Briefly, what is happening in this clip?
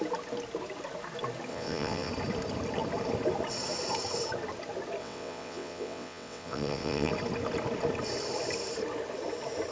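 Scuba diver breathing underwater through a demand regulator.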